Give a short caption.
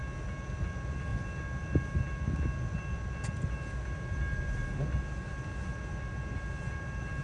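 Sounder commuter train's horn sounding for a grade crossing.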